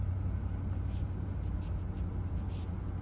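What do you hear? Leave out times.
Road vehicle driving at steady speed, heard from inside the cab: a continuous low engine and road drone.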